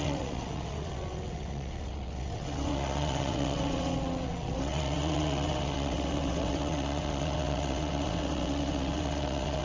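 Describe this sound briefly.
Diesel engine of a stuck John Deere 325G compact track loader running under a recovery winch pull.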